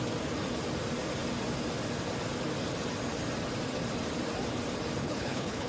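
Steady, unchanging rumble of airflow and jet engines heard inside an airliner cockpit during the low descent to landing, heaviest in the low range.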